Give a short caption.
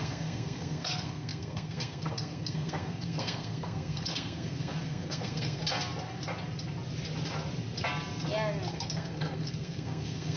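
Popcorn kernels popping inside a covered stainless-steel stockpot on the stove: many sharp, irregular pops over a steady hiss of hot oil.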